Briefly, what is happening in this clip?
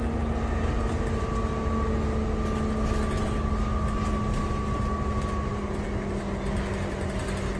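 Volvo B7TL double-decker bus heard from inside the saloon while under way.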